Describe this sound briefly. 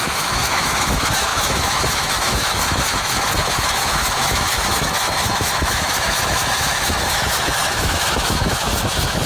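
Union Pacific 844's steam whistle blowing one long chord blast.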